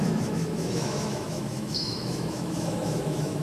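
Red wax crayon rubbing on paper in light, slanted shading strokes: a soft, repeated scratching.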